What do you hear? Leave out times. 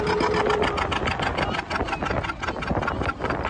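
Motorboat engine running with a fast, steady pulsing beat at low speed.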